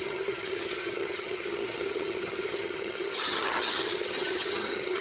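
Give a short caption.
Kitchen utensils rattling and clattering as a teaspoon is fetched.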